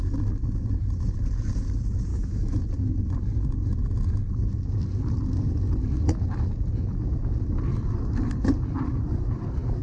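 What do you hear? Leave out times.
Steady low rumble of wind and tyre noise on the microphone of a camera carried on a cyclocross bike while it is ridden over the course, with a few sharp knocks from bumps.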